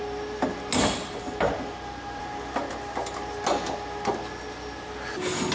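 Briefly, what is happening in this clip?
Hand work on electrical conduit and wiring: metal parts and hand tools clicking and knocking.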